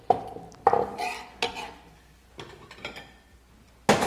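Metal kitchen utensils clinking and knocking on the work table, about six separate knocks, some ringing briefly.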